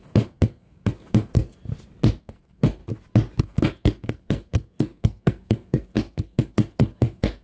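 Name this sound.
punching mitts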